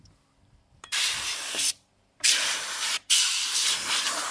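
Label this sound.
spray gun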